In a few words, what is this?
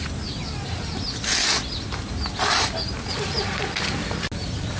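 scraping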